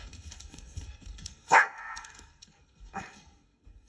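Small Pomeranian barking twice, a loud bark just before the middle and a softer one about a second and a half later, with a patter of small clicks from its claws on a hard floor before the first bark.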